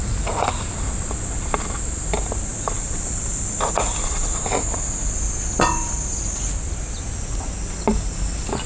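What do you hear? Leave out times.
A kitchen knife knocking on a wooden cutting board as tomatoes and basil are cut.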